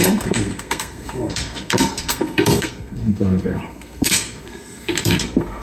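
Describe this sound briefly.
Mahjong tiles clacking against each other and the table mat as players draw, place and arrange them: a quick, irregular run of sharp clicks and knocks, with voices talking briefly in between.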